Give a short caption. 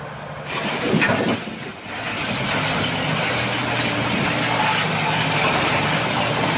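Diesel engine of a tracked logging skidder running as it winches a load of logs off a timber truck.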